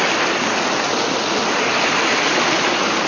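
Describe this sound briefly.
Creek water running over a rocky bed in shallow riffles and small rapids: a steady rush.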